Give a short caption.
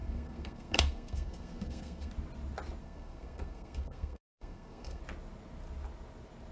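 Mosaic soccer trading cards being handled and flipped through one by one: light clicks and slides of the glossy card stock.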